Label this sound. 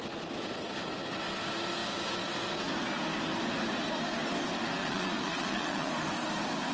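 motocross bikes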